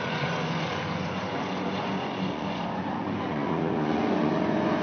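A pack of short-track stock cars racing past together, several engines running at high revs in a steady drone. Near the end the engine pitch climbs slightly and the sound grows a little louder.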